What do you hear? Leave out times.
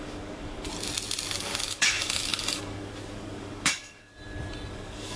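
Stick (arc) welding on steel rebar.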